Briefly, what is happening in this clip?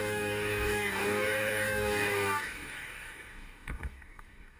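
Polaris 600 two-stroke watercross snowmobile engine running hard, its pitch wavering.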